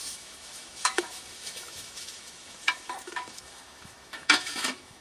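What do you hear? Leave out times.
Metal clinks and clanks as a rusty chimney pipe is fitted onto the top of a samovar.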